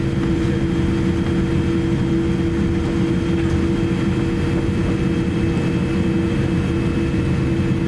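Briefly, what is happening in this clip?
Steady cabin noise inside a Boeing 787-8 taxiing: the GEnx-1B turbofans at taxi idle, a low rumble with a few steady hums and a faint high whine.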